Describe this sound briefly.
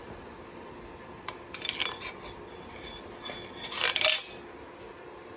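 Steel pushrods being slid down into the pushrod tubes of a VW Type 1 cylinder head, rattling and clinking against metal in two bursts.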